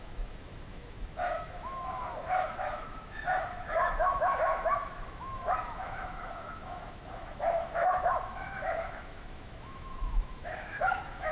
Soundscapes > Nature
Ambience Night StrangeWithDogsBirdWhistle
Record - Zoom h1n. I was interested in bird sound at night, and decided to recorded it part 1